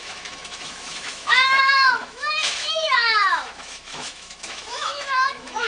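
A young child's high-pitched, wordless vocal sounds: a held call about one and a half seconds in, then a falling cry, and shorter calls near the end.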